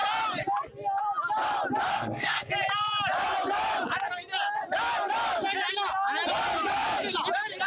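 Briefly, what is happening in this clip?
Crowd of men at a protest shouting together, many loud voices overlapping with no pause.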